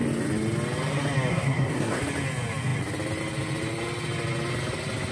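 Race-built Yamaha RX-King two-stroke single-cylinder engine, bored to 140 cc, revved by hand on the stand: its pitch rises and falls several times over a loud, continuous running note.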